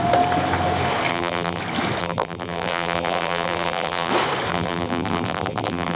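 Wind on the microphone and sea washing around a small open fishing boat as a lobster pot goes over the side. There is a short squeak near the start and a single sharp knock about two and a half seconds in.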